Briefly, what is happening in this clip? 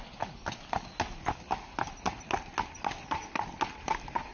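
A horse walking on a tarmac path.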